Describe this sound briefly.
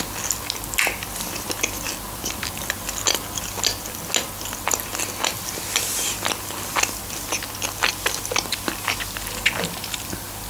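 A person chewing food close to the microphone, with irregular sharp, wet mouth clicks and crunches.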